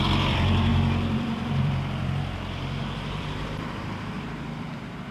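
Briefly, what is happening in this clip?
A motor vehicle passing close by on a street.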